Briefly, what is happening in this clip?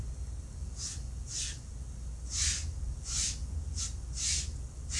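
A piece of foam sponge loaded with pink paint being stroked over a sheet of EVA foam.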